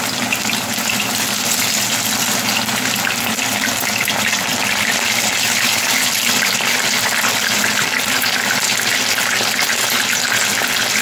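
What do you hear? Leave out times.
Egg-coated oyster mushroom pieces shallow-frying in hot oil.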